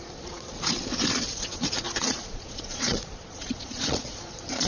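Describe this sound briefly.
A knife cutting hide and meat away from a black bear carcass, with the skin being pulled back from the ribs: short, sharp cutting and tearing sounds at irregular intervals, a dozen or so in all.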